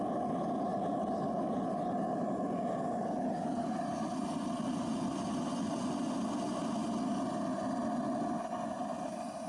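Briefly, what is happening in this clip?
Homemade waste-oil furnace burner firing on waste oil and propane: a loud, steady rushing of flame and air with a low hum under it.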